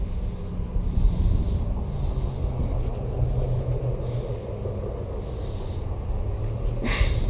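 Wind buffeting the microphone as a low, uneven rumble, with one short sharp sound about seven seconds in.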